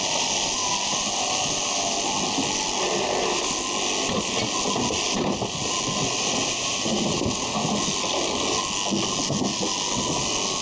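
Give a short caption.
Electric sheep-shearing handpieces running steadily with a high hissing buzz as they cut wool while crutching Merino sheep. A few sharp knocks and clanks from the crutching cradle and the sheep stand out now and then.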